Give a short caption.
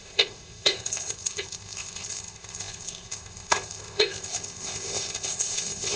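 Steel spoon stirring flattened rice (poha) roasting with ghee in a steel pan.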